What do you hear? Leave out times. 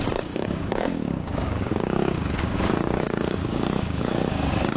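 Yamaha Raptor 700R sport quad's single-cylinder engine running hard along a dirt trail, with rattles and knocks from the ride over rough ground.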